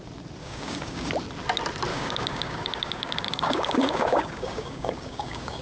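Birds' wings beating: a fast, even run of wingbeats, about seven a second, then a louder rush of noise about three and a half seconds in.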